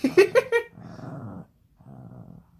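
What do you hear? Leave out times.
Dog play-growling in repeated short bursts while tugging on a rope toy.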